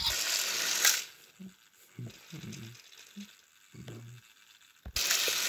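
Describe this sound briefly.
Battery-powered Thomas & Friends toy engines pushing head to head on plastic track, their motors and gears running with a dense rattling, grinding noise as the wheels slip.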